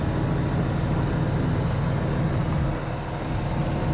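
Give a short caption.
Freightliner Cascadia semi truck's diesel engine running steadily.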